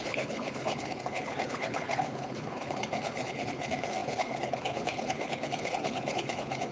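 Metal spoon scraping round a fine metal sieve, pushing mushroom cream through the mesh in fast, steady strokes. This strains out small pieces before the cream goes into the siphon.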